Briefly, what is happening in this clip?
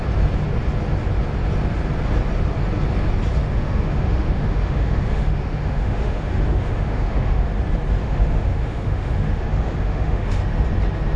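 Inside a Scania K230UB single-deck bus on the move: the rear-mounted five-cylinder diesel engine and the road noise give a steady low rumble.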